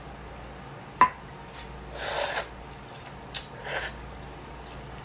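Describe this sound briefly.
Close-miked eating sounds.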